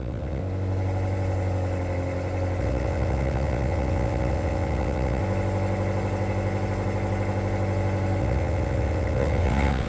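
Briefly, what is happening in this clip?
BMW 760i's S68 4.4-litre twin-turbo V8 cold-started, heard from behind the exhaust tips.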